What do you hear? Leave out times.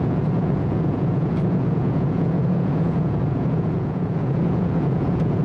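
Steady cabin noise of an Airbus A340-300 airliner in flight: a loud, even rush of engines and airflow with a low hum underneath.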